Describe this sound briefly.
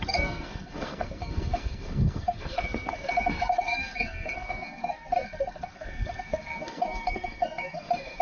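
Bells on a grazing flock of sheep and goats, many of them clinking and ringing at different pitches as the animals move.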